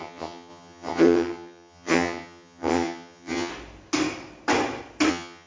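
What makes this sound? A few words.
knocking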